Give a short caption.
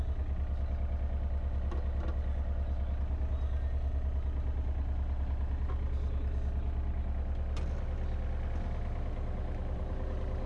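Mini excavator's diesel engine running steadily, a strong low drone with a few light clicks and knocks as the machine works.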